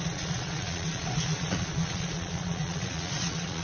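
Chopped greens stir-frying in a steel pan on a gas stove, stirred with a wooden spatula: a steady hiss with a low hum underneath.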